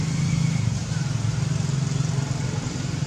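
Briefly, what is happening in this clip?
A motor vehicle's engine running with a steady low hum.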